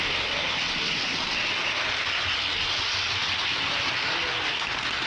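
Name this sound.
model train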